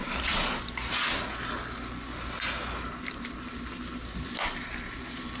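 A metal spoon scooping picadillo (ground beef with olives) out of a stainless steel skillet into a bowl, with a few light clicks of the spoon against the pan, over a faint steady sizzle from the pan.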